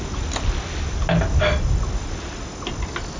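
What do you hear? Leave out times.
A few light clicks and knocks.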